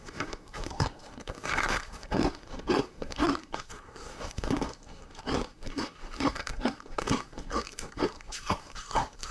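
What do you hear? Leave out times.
Crisp, crackling crunching of freezer frost as it is broken apart by hand and bitten and chewed: many sharp little crackles, irregular and closely packed.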